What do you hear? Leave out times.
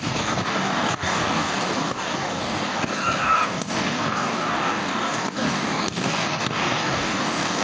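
Aerial fireworks going off, with sharp bangs and cracks at irregular intervals over a steady background murmur of a crowd.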